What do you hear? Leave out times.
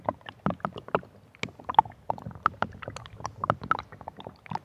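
Melting snowpack: meltwater dripping and trickling, heard as a dense, irregular patter of small ticks and drops with no steady rhythm.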